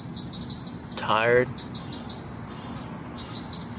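Crickets and other night insects: a steady high shrill drone with short chirps repeating in quick runs. About a second in, a man's voice is heard briefly, falling in pitch.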